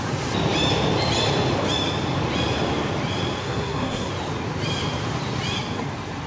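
A bird repeating a short high call about eight times, roughly one note every two-thirds of a second, over steady outdoor background noise. A single sharp click comes near the end.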